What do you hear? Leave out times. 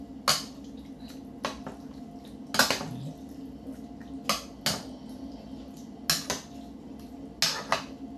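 Metal tongs clinking and tapping against a glass baking dish as chicken pieces are turned in marinade.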